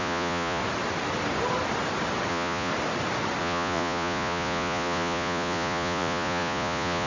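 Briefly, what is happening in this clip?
Steady rain falling, an even hiss that holds without a break.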